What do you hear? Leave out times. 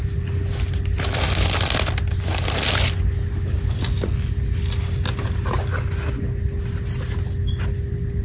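Plastic packaging on store merchandise crinkling and rustling as hands handle it, in irregular bursts, over a steady low hum.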